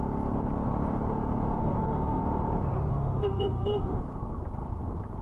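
Motorcycle engine running steadily on the move, with wind and road noise. About three and a half seconds in, a horn toots three times in quick succession.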